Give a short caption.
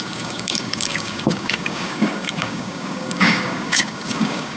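Irregular sharp clicks and light knocks of metal and plastic spray-gun parts being handled and worked with a screwdriver, as the side block seals are backed off to free the main fluid body during disassembly.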